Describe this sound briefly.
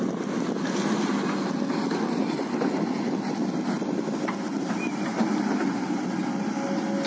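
XCMG XE140 crawler excavator's diesel engine running steadily under load while it digs and loads dirt, with a thin whine that comes and goes.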